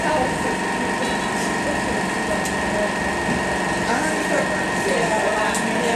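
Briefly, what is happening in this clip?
Indistinct voices talking quietly over a steady machine hum made of several held tones.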